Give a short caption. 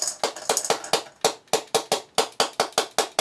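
A cut-open 60 gram aerial shell casing tapped over a ceramic bowl to knock out its stars and burst charge.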